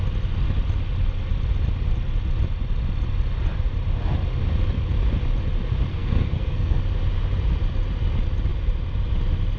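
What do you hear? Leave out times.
2008 Yamaha Roadliner's air-cooled V-twin running steadily at cruising speed, mixed with steady wind noise.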